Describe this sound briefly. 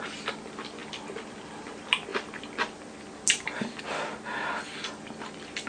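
Close-miked chewing of kimchi stew with rice: soft wet chews with small irregular clicks and crunches.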